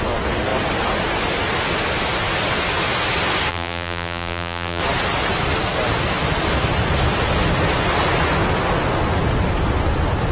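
Steady rushing roar with no tone in it, the distant sound of a Falcon 9 rocket's engines during launch. It swells slightly toward the middle and begins to fade at the very end.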